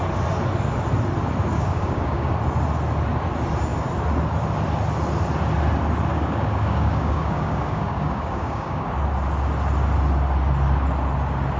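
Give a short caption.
Tri-Rail commuter train pulling away, a steady low rumble of running gear and engine.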